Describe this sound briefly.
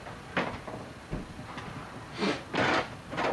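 A person handling things at some distance, the sort of sound of a drawer or cupboard being used: scattered light clicks and knocks.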